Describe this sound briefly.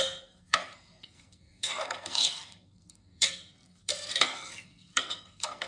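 Metal ladle clinking and scraping in an aluminium pressure cooker full of vegetables and water, in a run of short strokes.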